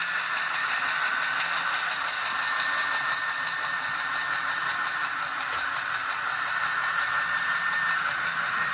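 Model diesel locomotive's ESU sound decoder playing a diesel engine running under load through its small onboard speaker, with a steady high whine over the engine note and a fast, even ticking.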